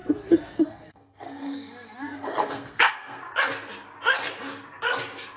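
A dog barking: a few quick barks in the first second, then after a short break a steady run of barks, about three every two seconds.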